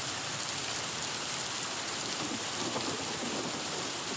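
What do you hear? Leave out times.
A steady, even rain-like hiss with no distinct knocks or events standing out.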